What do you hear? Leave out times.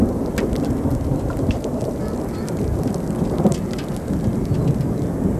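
Thunderstorm.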